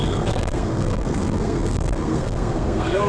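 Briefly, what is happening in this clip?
Loud, steady road and wind noise inside a car's cabin at motorway speed, dominated by a low tyre rumble.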